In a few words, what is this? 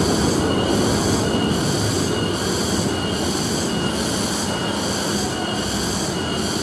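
insect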